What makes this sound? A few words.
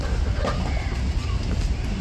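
rooster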